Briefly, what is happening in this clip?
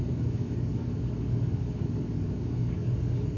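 Cabin drone of an ATR 42's twin turboprop engines and propellers in the climb after takeoff: a steady low hum with a strong propeller tone over a rumble, heard from inside the cabin.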